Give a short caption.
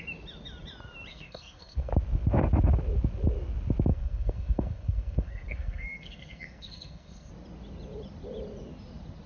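Several birds singing and chirping.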